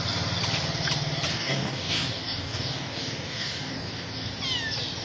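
A steady low hum with a short, high, falling kitten mew near the end.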